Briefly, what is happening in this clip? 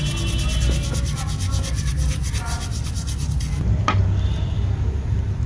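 Toothbrush scrubbing a rusted metal model car body in soapy water.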